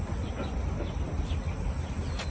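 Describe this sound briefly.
Creek ambience of flowing water.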